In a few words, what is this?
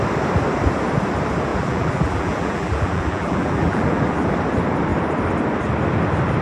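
ocean surf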